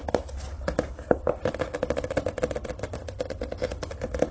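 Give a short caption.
Fingertips and nails tapping quickly on a paperback book, on its page edges and its card cover: a fast, continuous run of small taps.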